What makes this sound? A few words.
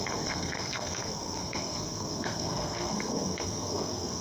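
slime stirring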